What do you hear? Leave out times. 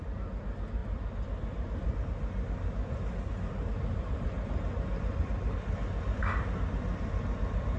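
Ferry's engines and propellers rumbling as it pulls away from the pier: a steady, pulsing low rumble that grows slightly louder.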